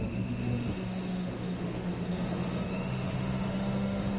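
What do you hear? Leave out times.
Multirotor drone's electric motors and propellers buzzing as it lifts off and climbs.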